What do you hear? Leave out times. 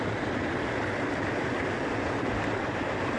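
Steady rush of a small waterfall, stream water pouring over rocks close by.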